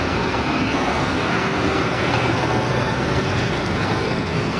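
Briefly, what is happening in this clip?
Diesel farm tractors driving past one after another in a procession, among them a blue Ford, a red Case IH and a green John Deere, their engines running at a steady road pace.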